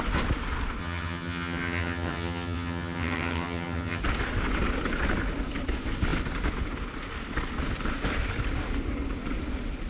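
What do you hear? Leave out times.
Downhill mountain bike running fast down a dirt trail: wind rushing over the camera microphone and knobby tyres rolling over dirt and gravel, with frequent rattles and knocks from bumps.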